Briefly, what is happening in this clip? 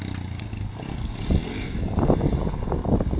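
Sport quad (ATV) engine running steadily at a low pitch as the quad rides along a dirt track.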